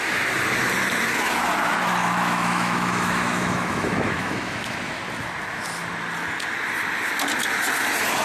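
Road traffic passing close by: one car swells up and goes past about one and a half seconds in, another passes near the end, with a low engine hum underneath. A single sharp knock comes about halfway through.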